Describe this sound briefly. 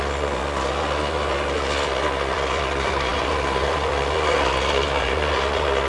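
Cable yarder's engine and winch running steadily as the carriage is hauled along the skyline: a continuous machine drone with a whine of several steady tones.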